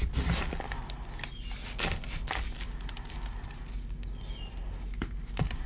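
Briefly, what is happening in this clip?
Hands crushing and crumbling dyed gym chalk in a tray of chalk powder: a steady run of crisp crunches and sharp cracks.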